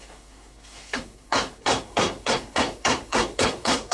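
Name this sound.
hammer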